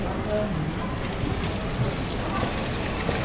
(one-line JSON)
{"title": "LegoLand, Denmark, at Lego shop", "date": "2022-04-03 16:00:00", "description": "atanding at the entrance to Lego shop in Legoland. Sennheiser Ambeo smart headset.", "latitude": "55.73", "longitude": "9.13", "altitude": "65", "timezone": "Europe/Copenhagen"}